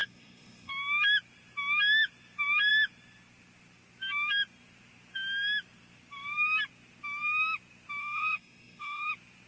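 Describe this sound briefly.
Bald eagles calling on the nest.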